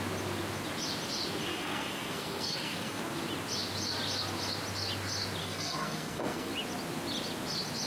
High Noon in Suburbia
..the family, the neighbors, their kids and the Easter Bunny.
ambience, Neubaugebiet, Baden-Wuerttemberg, neighborhood, Suburbia, Ostern, banlieue, Eningen, kids, High-Noon, ambiance, gardens, families, suburban, Easter, urban, suburbs, atmosphere, springtime, backyards, Stuttgart, bourgeoise-hood, field-recording, residential